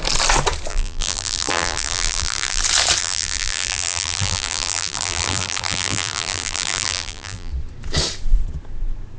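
Wrapper of a 2013 Prominence football card pack being torn open and crinkled by hand, a dense crackling rustle that stops about seven and a half seconds in, with one more brief rustle shortly after.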